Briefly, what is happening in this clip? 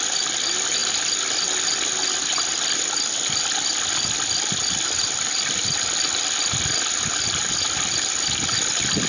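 Forest night ambience.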